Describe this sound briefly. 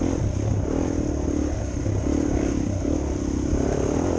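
Suzuki DR 400 dual-sport motorcycle's single-cylinder four-stroke engine running steadily under way, its revs rising and falling with the throttle.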